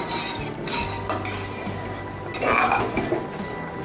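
Metal ladle stirring and scraping inside an aluminium pressure cooker, mashing soft-cooked dal, with a few sharp clinks of metal on metal, the loudest nearly three seconds in.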